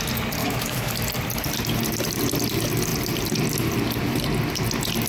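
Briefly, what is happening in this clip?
Commercial washbasin tap running, with water splashing over hands and into the basin.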